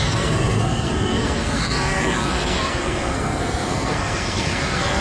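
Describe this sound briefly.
A small radio-controlled foam plane's motor and propeller whining steadily in flight, its pitch sliding down and back up a few times as it passes.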